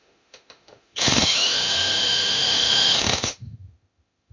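Cordless drill-driver spinning a car alternator by its pulley nut: a steady whine for about two seconds that then stops, with a few light clicks before and faint knocks after.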